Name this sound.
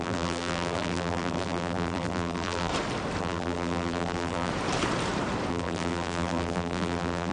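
water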